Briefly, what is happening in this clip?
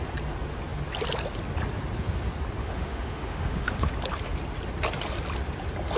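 Shallow creek water flowing and rippling among rocks, with about five short bursts of splashing.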